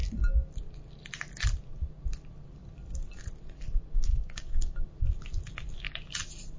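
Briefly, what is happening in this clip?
Spatula mashing and scraping softened cream cheese in a glass bowl.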